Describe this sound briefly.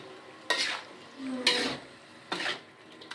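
Metal spatula scraping and knocking against a wok while stirring a saucy stir-fry, with a faint sizzle underneath.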